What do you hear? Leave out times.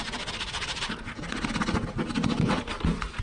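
Cloth wiping excess oil off a leather boxing glove: faint, continuous rubbing and swishing, with scattered soft knocks as the glove is turned over in the hands.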